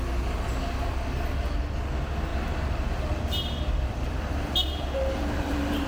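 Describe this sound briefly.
Town street traffic: cars running and passing over a steady low rumble.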